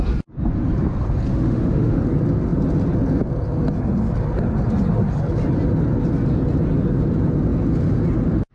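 Jet airliner cabin noise in flight: a loud, steady rumble of engines and airflow with a faint steady hum. It starts abruptly about half a second in and cuts off about a second before the end.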